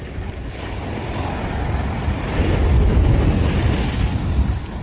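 Sea surf breaking against rocks below a sea wall: a rush of water that swells to a peak about three seconds in, then dies away. Wind rumbles on the microphone underneath.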